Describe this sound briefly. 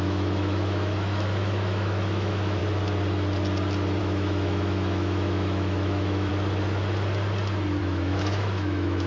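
Heavy diesel engine of a logging machine running hard and steadily.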